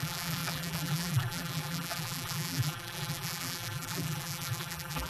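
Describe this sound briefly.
Squid sizzling steadily in a thin garlic fish-sauce glaze in a frying pan, simmering down as the sauce reduces and thickens.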